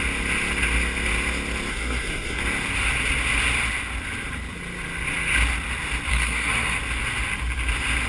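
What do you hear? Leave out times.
Wind buffeting the microphone over a KTM 990 Adventure's V-twin engine running at low speed, its pitch rising and falling as the bike is ridden up a gravel road.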